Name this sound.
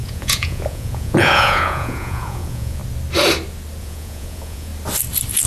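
keys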